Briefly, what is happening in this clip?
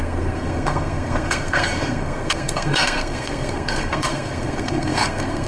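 A metal spatula scrapes and clinks against a stainless-steel steamer plate, with a few sharp clinks.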